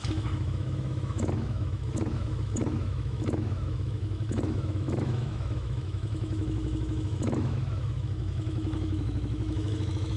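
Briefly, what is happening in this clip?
Yamaha Aerox 155 scooter's single-cylinder engine running loudly through an aftermarket JVT V3 adjustable exhaust pipe and a ram air intake. It idles steadily, cut by a series of short, sharp throttle blips.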